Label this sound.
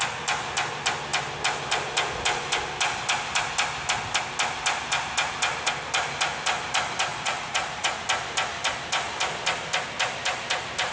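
coin tapping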